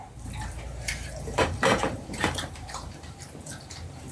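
People eating rice with their fingers: a few short wet smacking and clicking sounds, the loudest pair a little under two seconds in.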